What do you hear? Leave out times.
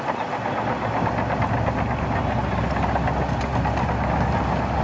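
Shantui DH17C2 bulldozer's diesel engine running steadily while it works sand.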